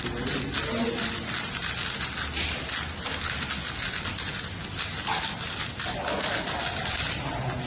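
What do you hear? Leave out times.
A 6x6 speedcube turned fast during a solve: its plastic layers click and rattle in quick, uneven runs.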